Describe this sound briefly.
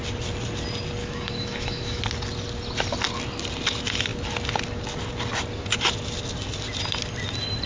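Small shaker of fish seasoning being shaken over a plate of raw catfish pieces: scattered light clicks and taps, over a faint outdoor background with a faint steady tone.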